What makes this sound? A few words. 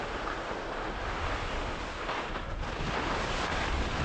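wind noise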